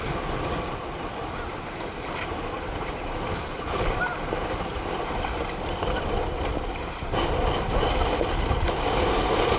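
Jet ski engine running with water rushing past the hull; the sound steps up louder about seven seconds in.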